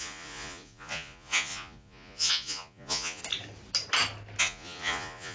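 Manual ratcheting pipe threader on steel pipe: irregular sharp metallic clicks and clinks, about a dozen spread unevenly, as the ratchet handle and die head are worked by hand.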